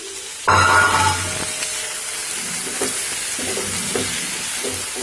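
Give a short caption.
Soaked soya chunks sizzling as they go into hot oily masala in a non-stick frying pan.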